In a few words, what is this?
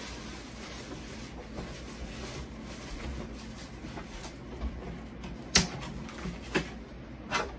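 cabinet door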